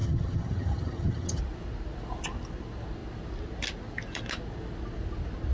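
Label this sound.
clicks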